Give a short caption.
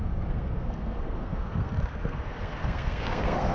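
Wind buffeting the microphone in a low, gusty rumble, over street traffic.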